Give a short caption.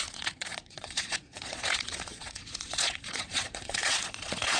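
Foil wrapper of a 2019 Diamond Kings baseball card pack crinkling and tearing as it is ripped open by hand, in a run of irregular crackles.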